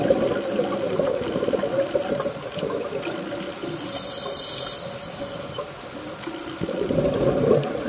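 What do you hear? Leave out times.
Scuba diver breathing through a regulator underwater.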